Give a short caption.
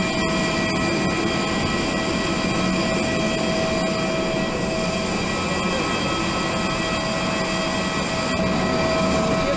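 Airliner turbine running on the apron: a steady high-pitched whine made of several fixed tones over a broad rushing hiss.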